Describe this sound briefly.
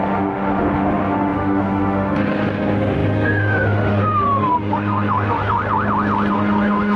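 Rescue helicopter flying low overhead, its rotor running steadily.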